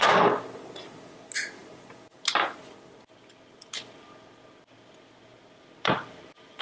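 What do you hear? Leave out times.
Hand tools working electrical cable: side cutters snipping through a computer power cable and wire strippers clicking on its inner wires. There are about nine sharp snips and clicks at uneven intervals.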